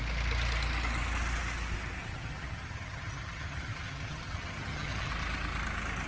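Vintage tractors towing passenger trailers drive slowly past close by, their engines running steadily at low speed. The sound is loudest about a second in as the first tractor passes, then eases a little as the next one follows.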